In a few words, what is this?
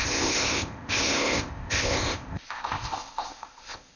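spray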